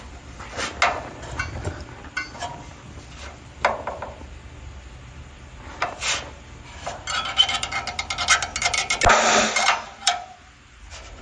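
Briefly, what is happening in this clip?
Tool handling and rubbing on aluminum.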